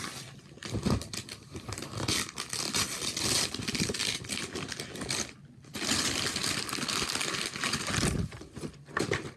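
Gift wrapping paper being ripped and crumpled off a boxed present, in irregular spells of tearing and rustling with sharp crackles, pausing briefly around the middle and again near the end.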